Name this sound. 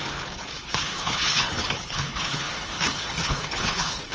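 plastic packaging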